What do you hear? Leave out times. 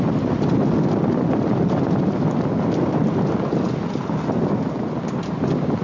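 Wind buffeting the microphone of a car moving along a dirt road, with a steady rumble of tyres on the dirt beneath it and a few faint ticks.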